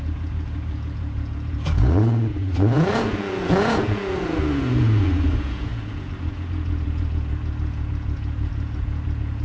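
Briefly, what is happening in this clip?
Volkswagen MKIV GTI's 2.8-litre VR6 idling through a Borla aftermarket exhaust.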